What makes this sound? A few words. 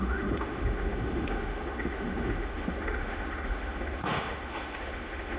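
projectile impact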